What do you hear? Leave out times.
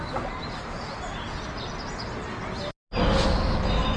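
Outdoor ambience of birds chirping over steady low background noise, with faint voices of people.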